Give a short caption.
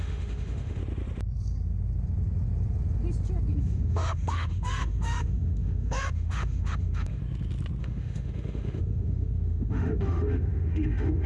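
Polaris RZR side-by-side engine idling with a steady low rumble, heard from the cab.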